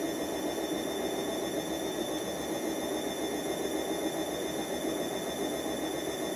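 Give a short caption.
Bosch WFM4030 washing machine's drum and motor running steadily in the spin between rinses, a high motor whine over the churn of foamy water in the drum. The load is heavily over-sudsed, the condition that makes this machine sudslock and hold back its 800 rpm spin.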